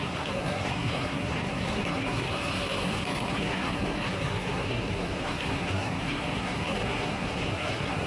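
DBZS servo-driven label finishing machine with hot foil and silkscreen units running: a steady mechanical whir with faint ticks, and one sharp click about three and a half seconds in.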